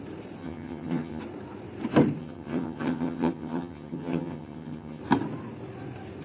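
Large clear plastic water jug being handled, its plastic cap taken off and put back, with light plastic clicks and crinkles and two sharper clacks about one and a half seconds in and about four and a half seconds in, over a steady low background rumble.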